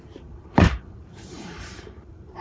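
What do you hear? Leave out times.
A cardboard gift box being handled, set down and opened with gloved hands.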